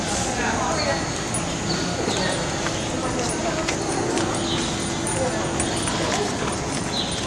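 Horses walking on soft arena footing, their hooves falling quietly, with people talking in the background.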